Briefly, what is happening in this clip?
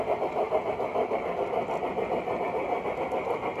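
Large-scale model trains (Bachmann narrow-gauge C-19 and K-27 steam locomotives with their cars) running on garden-railway track.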